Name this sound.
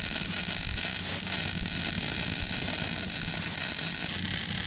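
welder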